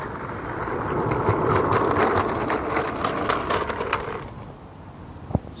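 G-scale model railway coaches rolling along garden track: a rumble of small wheels on rails with fine clicking. It swells, then fades out about four and a half seconds in.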